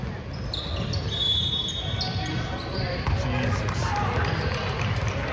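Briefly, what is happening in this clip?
A basketball bouncing and being dribbled on a gym's hardwood court during a game, with players' and spectators' voices in the background.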